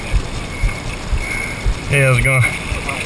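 Mountain bike rolling over a dirt singletrack trail, heard from a bike-mounted camera: a low, uneven rumble with small irregular knocks and rattles from the frame and tyres over the ground.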